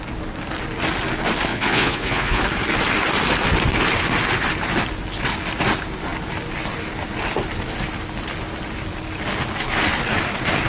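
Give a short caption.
Clear plastic wrapping on a pet bed crinkling and rustling as small puppies scramble over it, with scattered soft scuffs and clicks.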